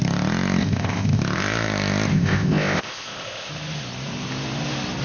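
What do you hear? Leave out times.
Enduro dirt bike engines revving hard, the pitch rising and falling as the throttle opens and closes through gear changes, one bike after another.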